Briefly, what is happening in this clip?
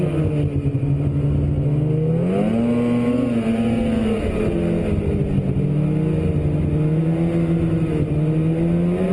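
Polaris Switchback Pro-R 800 snowmobile's two-stroke twin engine running under way.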